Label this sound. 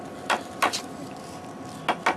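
hammer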